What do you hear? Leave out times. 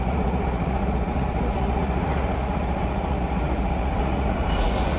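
A steady low mechanical drone of a running motor.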